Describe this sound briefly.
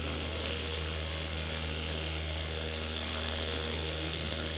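A Blackhawk paramotor's 120cc two-stroke engine and propeller running at a steady speed in flight, a constant low drone with an even hiss over it.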